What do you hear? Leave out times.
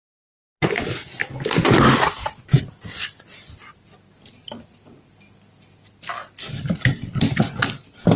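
Cardboard shipping carton being handled and opened: its flaps and the laptop box inside scrape and rustle in irregular bursts.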